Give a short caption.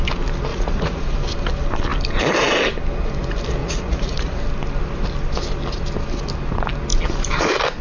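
Close-miked eating of large whole red prawns: shells cracking and crunching, chewing, and a few longer sucking sounds as the heads are put to the mouth.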